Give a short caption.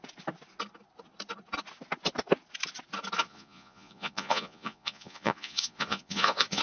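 Clicks and light metallic rattles of small line fittings being handled and threaded by hand into a turbocharger's coolant ports.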